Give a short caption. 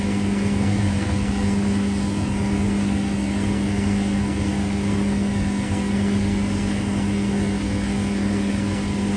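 Electric drill running and boring into a small part clamped in a drill vise.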